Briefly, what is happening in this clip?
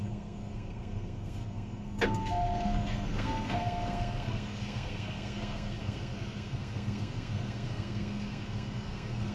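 MTR M-Train carriage running, with a steady low rumble and hum.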